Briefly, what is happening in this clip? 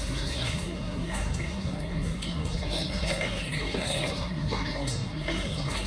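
Milk pouring and dripping from a small cup into a plastic measuring jug, faint, over a steady low hum.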